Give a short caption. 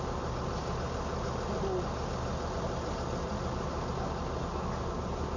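Engine of a tracked vibratory cable plough running steadily: a continuous low drone that holds the same pitch and level throughout.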